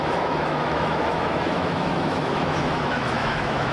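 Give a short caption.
Fuel tanker semi-truck driving along a road.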